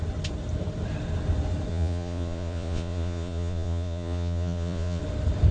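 Boat under way: a steady low rumble of wind and water rushing past the hull, with a faint steady hum underneath. There is a brief louder low bump near the end.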